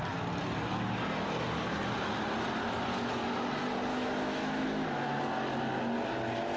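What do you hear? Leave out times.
Several hobby stock race cars running hard in a pack, their engines overlapping in a loud, steady drone of several pitches that shift as the cars pass.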